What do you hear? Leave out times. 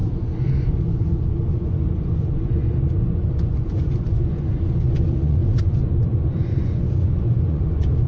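A car driving at road speed, heard from inside the cabin: a steady low rumble of engine and road noise.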